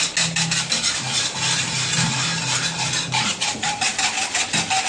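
Wire whisk beating sugar into milk in a metal saucepan, its wires clicking and scraping against the pan about four or five times a second, over a steady low hum.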